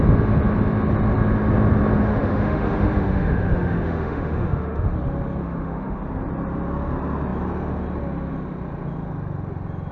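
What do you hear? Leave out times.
The motorbike's engine runs at a low, steady cruising speed with road and wind noise.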